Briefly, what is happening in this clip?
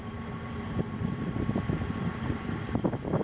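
Diesel engine of a harbour tug running steadily, a low, even hum, with a few scattered knocks.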